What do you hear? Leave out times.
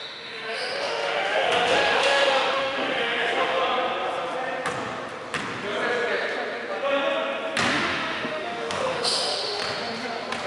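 A basketball bouncing on a wooden gym floor, with players' voices echoing in a large hall.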